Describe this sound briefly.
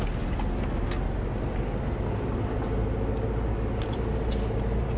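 Inside the cab of a 4x4 expedition truck driving a sandy desert track: steady low engine and road drone.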